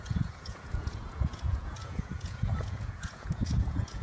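Footsteps of a person and a small dog walking on a paved sidewalk: irregular dull thuds, several a second, with light ticks over them.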